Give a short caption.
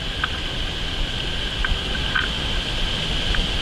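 A steady high-pitched insect drone.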